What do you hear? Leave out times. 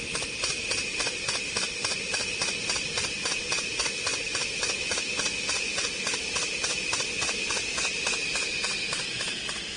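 A Southworth steam-driven boiler feed pump on a miniature steam locomotive, working on saturated steam and pumping feed water into the boiler. Its strokes beat in a rapid, even rhythm over a steady hiss of escaping steam.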